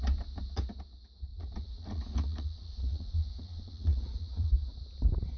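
Plastic Lego pieces clicking and rattling as hands handle a built model, lifting a hinged panel and fitting pieces into place, with many short clicks over a low rumble of handling noise.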